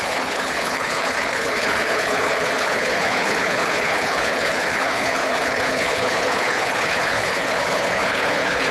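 Model electric train running on the track past the layout: a steady rolling rattle of wheels on rail with a faint steady motor hum, a little louder from about one and a half seconds in.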